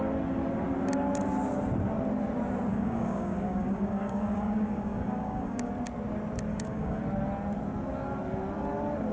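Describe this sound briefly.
BRDC British Formula 3 single-seater race car engine at high revs on track.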